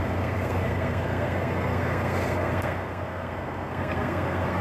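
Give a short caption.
Volvo VNL truck's diesel engine idling steadily, heard from inside the cab.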